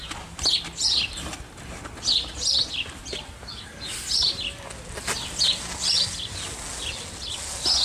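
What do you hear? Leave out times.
Paint roller on an extension pole squeaking rhythmically as it is rolled up and down the wall laying on waterproofing paint.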